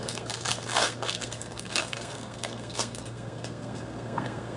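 Trading cards being handled: a run of crinkling rustles and light clicks, loudest about a second in, dying away after about three seconds.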